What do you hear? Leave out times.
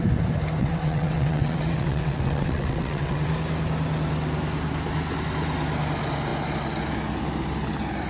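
KAMAZ truck's diesel engine running under load as the truck creeps past through snow and slush.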